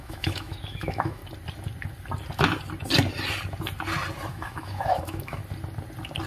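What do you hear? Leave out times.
A wooden spoon stirring thick mackerel curry in a clay pot: irregular knocks and scrapes of wood against the earthenware.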